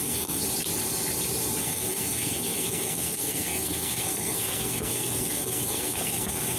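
Steady rush of running water from a washing machine filling, with a few short clicks, the sharpest about half a second in, as a hand kneads foam cloud slime on a table.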